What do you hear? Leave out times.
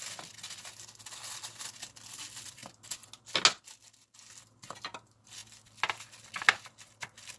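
Clear plastic wrap crinkling and rustling as butter cubes are handled in it and the wrap is cut apart with scissors.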